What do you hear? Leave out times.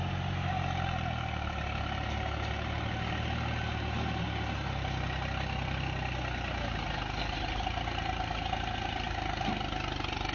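Swaraj 735 FE tractor's three-cylinder diesel engine running under load as it hauls a sand-laden trailer through wet sand.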